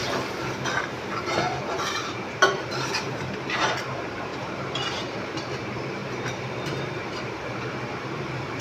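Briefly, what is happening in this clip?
Steel spoon scraping and clinking against a steel kadhai while water is stirred into fried masala paste, with scattered sharp clinks.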